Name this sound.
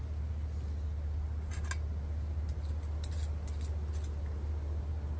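pot and utensil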